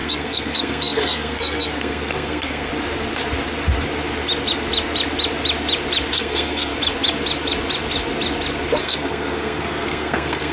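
Newly hatched Rhode Island Red chick peeping: short, high peeps about four half a second in two long runs, the call of a lone incubator-hatched chick looking for a mother hen. A single dull bump about three and a half seconds in is the loudest sound, over a steady low hum.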